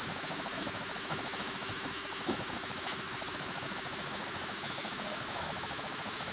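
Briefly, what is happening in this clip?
Steady, unbroken high-pitched insect drone, holding one tone throughout.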